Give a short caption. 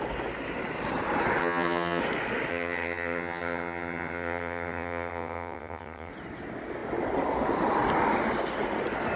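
Wind buffeting the microphone, with the hiss of passing road traffic swelling and fading several times.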